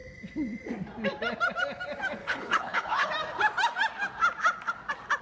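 An audience laughing, the laughter building from about a second in and getting louder, with a dull thump near the end.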